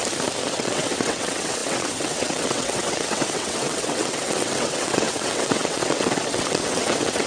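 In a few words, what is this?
rain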